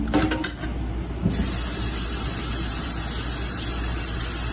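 A few quick knocks, then a steady high hiss that starts about a second in and cuts off sharply near the end.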